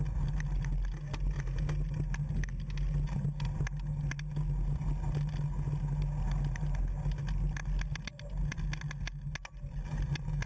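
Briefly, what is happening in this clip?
Mountain bike descending rough dirt single track, heard through a seat-post-mounted GoPro.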